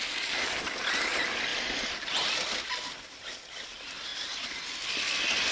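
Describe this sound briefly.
Brushless electric RC truggy driving hard over grass and leaves, its motor whine and tyre noise rising and falling with the throttle.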